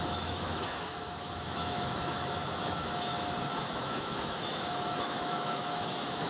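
Steady, loud mechanical noise of a running lollipop production line: its electric motors, pumps and stirred cooking tanks, with a high whine that drops out and comes back.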